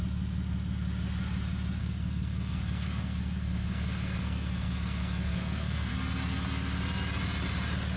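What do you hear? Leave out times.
Jeep Wrangler's V6 engine idling steadily, with a few brief light clicks over it.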